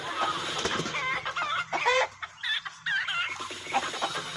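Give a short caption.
Chickens clucking and calling in short, repeated wavy chirps.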